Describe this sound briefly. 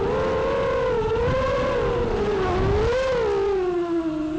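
Racing quadcopter's Cobra 2206 2100 KV brushless motors spinning 6x4 props: a loud buzzing whine that rises and falls in pitch as the throttle changes through hard banks and turns.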